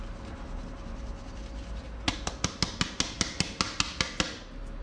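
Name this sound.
vehicle horn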